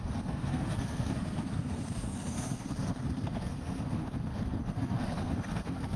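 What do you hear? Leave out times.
Passenger train running at speed, heard at an open carriage window: a steady rumble of wheels on the rails with rushing air.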